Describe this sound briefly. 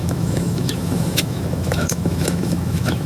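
Light, irregular clicking and rattling of a plastic wiring-harness connector and its loose wires, handled while a terminal pin is pried out with a small pick.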